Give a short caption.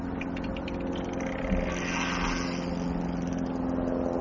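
A steady engine hum from a running motor vehicle.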